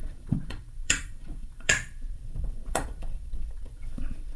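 Small sharp metallic clicks, three clear ones about a second apart with a few fainter ticks, as brake pads, pad spring and retaining pins are pushed and seated by hand in a BMW R100CS brake caliper.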